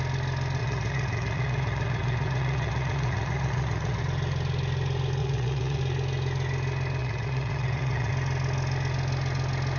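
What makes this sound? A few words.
diesel engine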